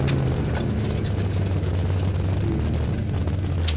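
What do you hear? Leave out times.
Race car engine heard from inside the cabin, pulling away through the gears.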